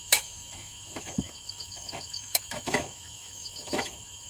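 Crickets chirping steadily, with scattered short clicks and taps from boiled corn kernels and thin coconut-leaf-rib skewers being handled against a small steel cup and a plastic plate.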